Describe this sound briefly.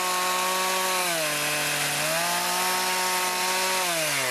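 Stihl two-stroke chainsaw running near full throttle while carving grooves into a wooden plank.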